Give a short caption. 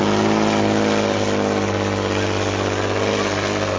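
Volvo pulling truck's diesel engine running flat out as it drags the weight-transfer sled down the pulling track, a loud, steady drone with many overtones.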